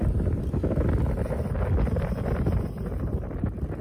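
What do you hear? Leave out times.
Wind buffeting the microphone: a steady, heavy rumble.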